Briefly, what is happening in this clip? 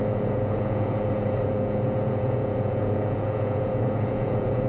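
Foxbat A22LS's Rotax 912 engine and propeller running steadily at climb power, heard inside the cabin as a loud, even drone.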